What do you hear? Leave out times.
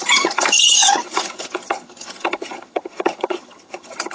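Hand kneading a wet flour-and-water dough in a metal bowl: irregular sticky pats and squelches, fingers clicking against the bowl, with brief squeaks.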